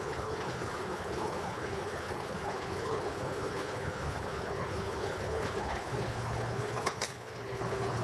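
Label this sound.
room tone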